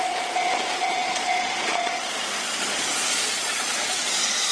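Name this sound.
level crossing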